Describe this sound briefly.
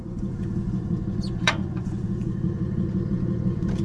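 Toyota 4Runner's engine idling steadily.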